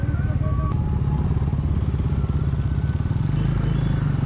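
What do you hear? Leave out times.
KTM Duke 390's single-cylinder engine running steadily at low revs as the bike pulls off and rolls along slowly.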